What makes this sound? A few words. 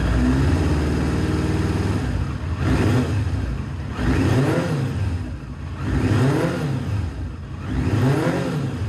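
motorcycle engine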